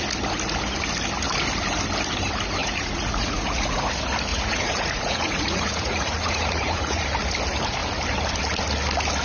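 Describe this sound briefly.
A dense mass of hybrid magur catfish churning in shallow pond water.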